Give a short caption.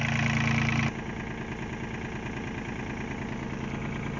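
Komatsu PC35MR-2 mini excavator's three-cylinder diesel engine idling steadily.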